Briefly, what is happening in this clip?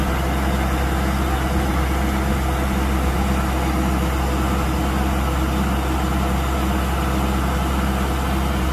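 Kubota combine harvester's diesel engine running.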